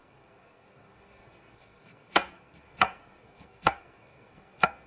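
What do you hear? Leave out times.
Knife slicing a lemon into rounds on a wooden cutting board: a sharp knock of the blade meeting the board with each slice, about twenty in all, spaced unevenly.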